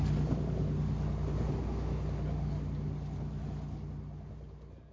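Wind buffeting the microphone and sea noise on the deck of a sailing ship under way, over a steady low hum, fading out in the last second or so.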